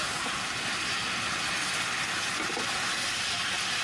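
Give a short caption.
Sea snail, onion, carrot and green peppercorns stir-frying in hot oil in a pan: a steady sizzle with occasional sharp taps.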